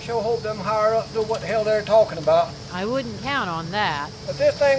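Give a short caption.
A man speaking in short phrases, dialogue the recogniser did not write down, over a steady faint high hiss of insects.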